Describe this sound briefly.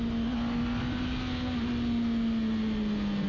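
2002 Suzuki GSX-R1000's inline-four engine on the move, heard from the rider's helmet. The engine note holds steady.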